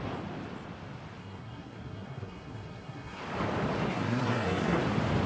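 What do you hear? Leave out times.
Ocean surf washing in.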